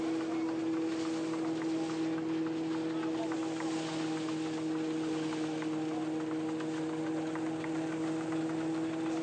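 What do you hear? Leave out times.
Stationary threshing mill running at speed while sheaves are fed in: a loud, steady hum that holds one pitch, over a fine continuous rattle.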